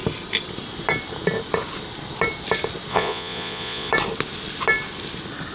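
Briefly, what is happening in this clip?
Light clinks and taps of kitchenware: a wooden spoon stirring applesauce in a ceramic bowl, and dried chamomile flowers handled between a metal tin and a glass teapot.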